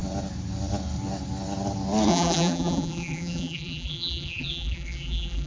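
A hornet buzzing its wings on a window pane: a faint steady buzz that swells briefly about halfway through and stops soon after. Faint bird chirps follow.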